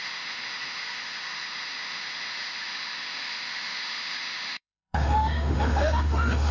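Steady, even rush of flowing floodwater with no rhythm or breaks, cutting off abruptly about four and a half seconds in. After a short silent gap, several voices talk over a loud, low, steady hum.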